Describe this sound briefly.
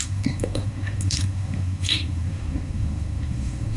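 Chewing of soft Royce nama chocolate.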